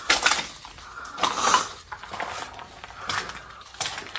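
Footsteps at a slow walk, about one step a second, each a short scrape.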